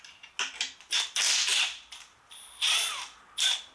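Cordless drill-driver whirring in several short bursts as it backs out the bolts holding a bicycle's rear disc-brake caliper.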